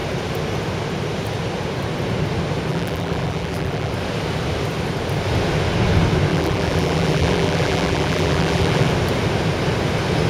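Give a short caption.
Ocean surf breaking and churning over rocks.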